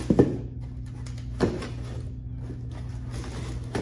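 Knocks and clunks of hood strut parts and tools being handled while gas struts are fitted: a cluster at the start, another about one and a half seconds in, and one near the end, over a steady low hum.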